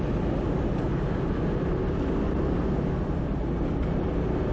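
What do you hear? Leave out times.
Steady engine and road noise from riding a motor scooter in traffic.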